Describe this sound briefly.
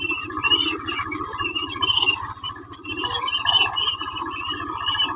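A tractor's diesel engine running steadily as it pulls a groundnut seed drill, with short high-pitched sounds repeating over it.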